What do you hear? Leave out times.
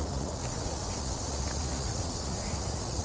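Insects chirring in a steady, high, faintly pulsing drone, over a low steady rumble.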